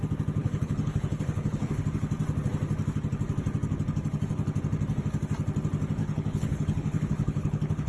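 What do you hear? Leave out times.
Engine of a motorised outrigger boat (bangka) running steadily at cruising speed, an even low drone with fast regular pulsing that stays unchanged throughout.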